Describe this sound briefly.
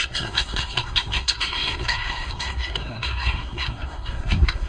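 A flock of helmeted guineafowl calling in fast, harsh, clicking chatter.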